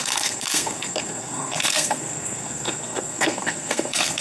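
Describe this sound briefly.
Light metal clinks and rattles of a lidded canteen cup being handled on a small wood-pellet camp stove, with the burning pellets being poked.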